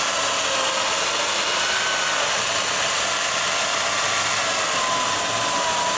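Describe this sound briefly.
Makita UC4041A 1800 W electric chainsaw cutting through a thick log.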